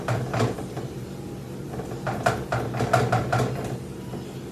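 Soft, irregular pats and light taps as raw ground-turkey burger patties are patted flatter by hand, over a faint steady low hum.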